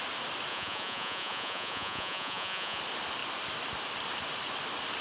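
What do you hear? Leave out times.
Heavy rain and hail falling hard, a loud steady hiss that does not let up.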